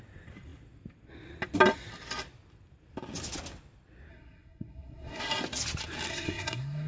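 Short bursts of scraping and clattering, three times, as a wooden stick pokes around a plastic gas can on concrete. Near the end a low hum starts, rises in pitch and holds steady.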